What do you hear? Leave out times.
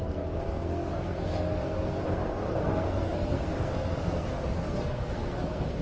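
Honda Forza 350 scooter's single-cylinder engine running at a steady cruise under an even rush of wind and road noise.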